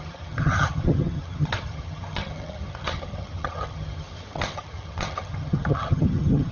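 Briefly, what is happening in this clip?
Kitchen knife slicing garlic cloves and ginger on a plastic cutting board.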